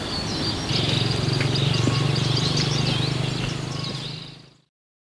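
Countryside ambience: small birds chirping here and there over a low steady hum that comes in about a second in, all fading out about four and a half seconds in.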